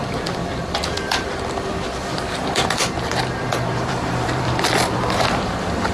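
Handling noises from a cat's clear plastic cone collar: about seven short, sharp clicks and crinkles scattered over several seconds, the loudest a pair about two and a half seconds in.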